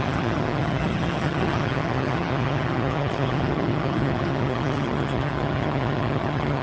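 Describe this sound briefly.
Distant jet airliner engines across an airfield: a steady roar.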